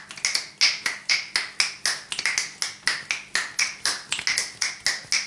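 Fingers snapping in an even rhythm of about four snaps a second.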